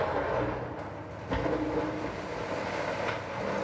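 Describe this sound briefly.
Demolition excavator's diesel engine running under load while its bucket works through brick rubble.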